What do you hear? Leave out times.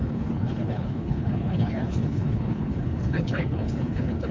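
Steady low rumble of an airliner cabin in flight: engine and airflow noise, even and unbroken.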